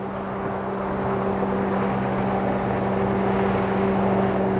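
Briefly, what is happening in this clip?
Outboard motors on small open boats running at speed, growing louder as they approach.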